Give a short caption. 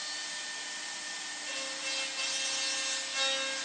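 Full House Machinery 484-CNC machine running a cycle.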